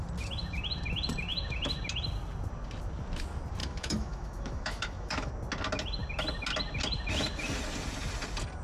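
Scattered metallic clicks and knocks of hand tools as the steering column's mounting bolts are taken out. A bird sings two runs of quick rising chirps, about three a second, over a low steady rumble.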